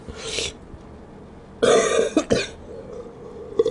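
A man coughing hard about two seconds in, a short burst followed by a second cough, after a brief vocal sound and a breath at the start: a reaction to the burn of a spoonful of hot sauce.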